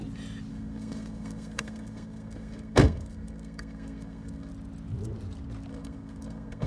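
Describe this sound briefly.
Steady low hum of idling vehicle engines.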